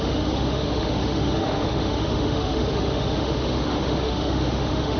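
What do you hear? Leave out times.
The Nanchang CJ-6 trainer's nine-cylinder radial engine and propeller droning steadily at cruise power, heard loudly from inside the cockpit.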